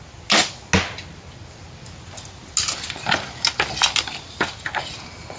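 Compound bow shot: a sharp, loud snap of the string on release, followed about half a second later by the arrow striking the target. Then, from about halfway through, a run of irregular light footsteps and crackling on the forest floor.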